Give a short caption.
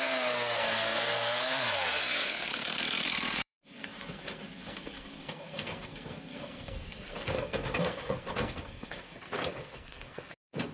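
Two-stroke Stihl chainsaw cutting through ash logs.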